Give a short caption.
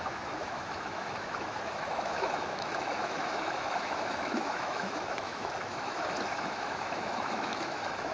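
River water running steadily past, an even rushing burble of the current.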